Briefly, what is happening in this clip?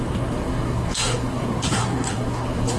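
Close-miked eating of corn on the cob.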